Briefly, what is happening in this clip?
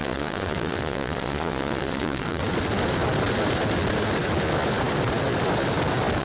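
Steady rush of wind and road noise from a moving motorcycle, picked up by a camera mounted on the bike.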